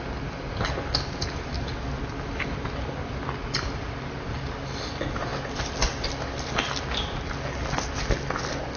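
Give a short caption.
Close-miked wet chewing and biting of curried chicken, with many small sticky clicks and squelches from bare fingers tearing meat and working rice in curry; quiet, over a faint steady low hum.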